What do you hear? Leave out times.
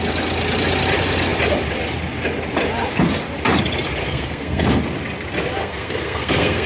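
Sonalika DI 50 tractor's diesel engine running steadily while its hydraulic tipping trailer dumps a load of soil, with several loud thumps and knocks as the load comes off.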